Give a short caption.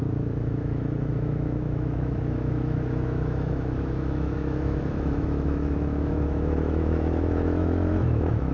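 Motorcycle engine running steadily while riding in city traffic.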